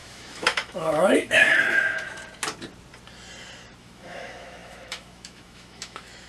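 Small clicks and rattles of a clip-lead antenna wire being handled and fastened to a tube signal tracer's terminals. About half a second in, a brief voice-like sound with rising pitch is the loudest thing.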